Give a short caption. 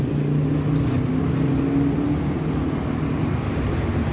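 The engine of an open-backed passenger vehicle running in city traffic, heard from the open rear along with surrounding motorcycles and cars.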